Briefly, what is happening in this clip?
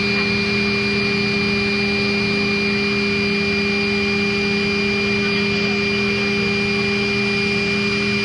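CNC router spindle milling 10 mm aluminum plate: a steady high whine over the cutting noise.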